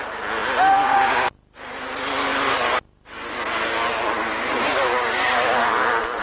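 500cc two-stroke motocross bikes racing past, engines revving and pitch rising as they come closer. The sound cuts out sharply three times between spliced clips and swells again after each cut.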